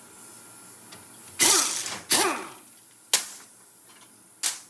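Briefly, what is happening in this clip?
Air impact wrench on a single-cylinder go-kart engine, run in a few short bursts.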